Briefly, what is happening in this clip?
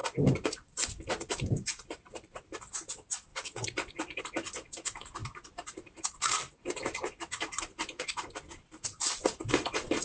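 Crisp crunching and chewing of raw peeled red onion, bitten off in pieces and chewed close to the microphone, a dense run of sharp crackles.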